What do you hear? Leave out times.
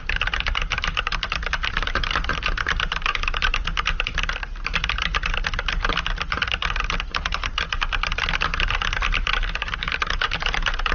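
Steady typing on an Archon AK87 hot-swap mechanical keyboard fitted with unlubed Everglide Red 67g linear switches with switch films and white PBT keycaps: a dense, continuous run of key presses.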